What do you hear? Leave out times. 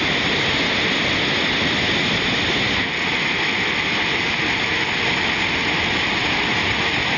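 MiG-29K's twin jet engines at full takeoff power with afterburners lit, a steady loud rush mixed with airflow over a camera mounted on the airframe between the engine nacelles.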